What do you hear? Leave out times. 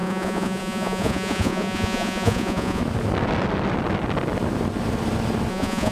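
Drone's electric motors and propellers, recorded by its own onboard camera: a loud, steady hum with wind rushing over the microphone.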